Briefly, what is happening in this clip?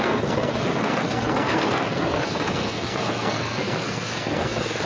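Helicopter's rotor and turbine running at full power as it lifts off and climbs away, a loud steady din with a low hum.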